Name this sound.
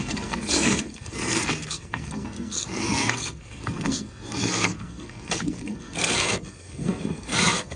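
drawknife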